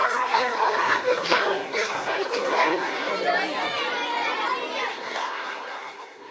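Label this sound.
children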